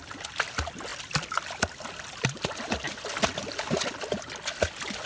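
Water splashing and trickling as a small Shih Tzu is dunked and washed by hand in a shallow concrete water channel, with many quick, irregular splashes.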